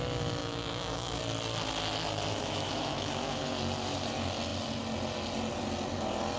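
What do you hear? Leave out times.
A pack of Slingshot dirt-track race cars with small engines running hard around the oval.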